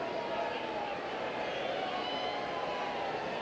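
Steady murmur of a baseball stadium crowd, with faint voices blended into an even hum.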